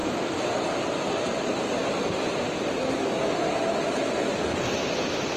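Steady din of an indoor swimming pool hall, with a group of swimmers splashing hard through the water.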